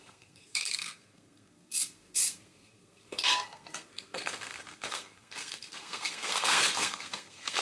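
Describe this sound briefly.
Spray-paint can shaken so its mixing ball clacks in quick runs, alternating with short hisses of paint spraying.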